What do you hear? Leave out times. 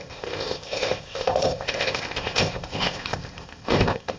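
Irregular clicks and scraping of a band-type oil filter wrench being worked around the oil filter cap, tightening it down onto the BMW N52 engine's oil filter housing.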